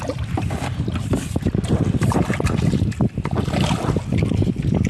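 Rapid, irregular knocking and rustling from a hooked tilapia being landed, over wind buffeting the microphone.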